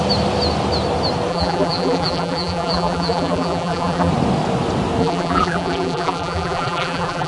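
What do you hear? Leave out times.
Distant jet airliner engine noise, steady and fairly faint, as an Airbus A330 approaches and lands.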